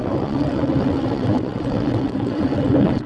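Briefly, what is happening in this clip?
Wind buffeting the microphone of a camera on a moving bicycle, with road noise underneath; the rushing rises and falls in loudness, with occasional brief knocks.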